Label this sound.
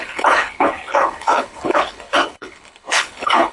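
spoon on pan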